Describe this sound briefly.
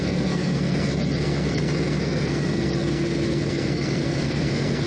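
Mercedes-Benz OF-1724 bus's diesel engine running steadily under way, heard from inside the cabin along with road and body noise: a steady low drone whose pitch shifts slightly.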